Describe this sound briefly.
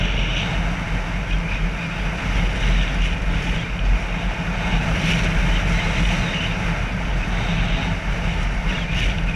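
Motorbike engine running and wind rushing over the microphone while riding a dirt track.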